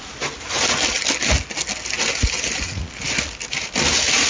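Thin plastic grocery bags rustling and crinkling as they are handled and items are pulled out of them. There are a couple of soft low knocks partway through.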